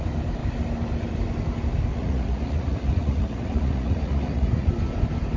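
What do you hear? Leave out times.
EMD SD60M diesel locomotives approaching with a freight train: a steady low engine rumble that slowly grows louder, with a steady hum.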